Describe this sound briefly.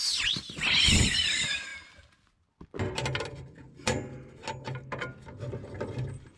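Metal clicks, knocks and rattles from handling a band sawmill's blade and wheels while the blade is being changed.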